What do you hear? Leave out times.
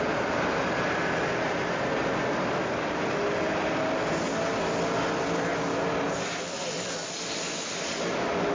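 Lagun FTV-4 knee mill's 4 HP variable-speed spindle head running steadily, with several humming tones that drift slightly in pitch.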